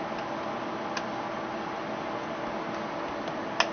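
Three short, sharp computer-mouse clicks spread over a few seconds, over a steady faint hum and hiss of room tone.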